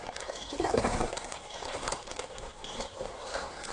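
Plastic bag crinkling and cardboard scraping as a bagged toy is pulled out of its cardboard box: a continuous rustle with many small crackles.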